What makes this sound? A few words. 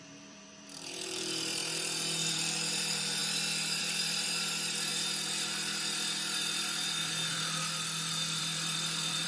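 wood lathe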